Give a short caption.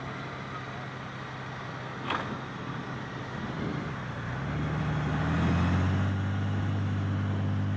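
A vehicle engine running.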